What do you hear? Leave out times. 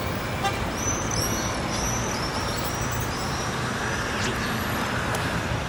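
A layered city ambience of steady traffic rumble.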